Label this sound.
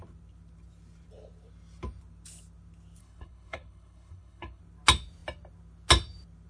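hammer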